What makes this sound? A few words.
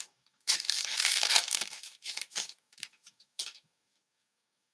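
card pack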